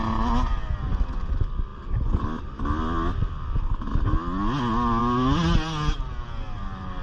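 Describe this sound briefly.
Yamaha motocross bike's engine being ridden hard, its pitch rising and falling over and over as the throttle is opened and closed and the gears are shifted.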